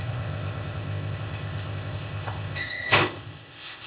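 Microwave oven running with a steady low hum while heating marshmallows. About three seconds in, the hum stops with a short beep, and the door opens with a sharp clunk.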